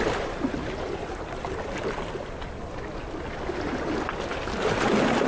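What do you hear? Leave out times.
Small sea waves lapping and washing against the waterfront.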